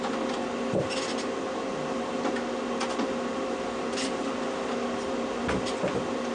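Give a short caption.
Steady electrical hum of room equipment with scattered short clicks and taps of a computer mouse and keyboard in use.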